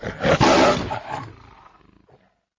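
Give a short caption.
The MGM logo's lion roar, played back pitched up: two roars.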